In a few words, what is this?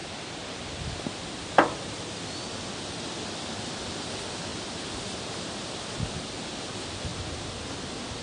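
ambient noise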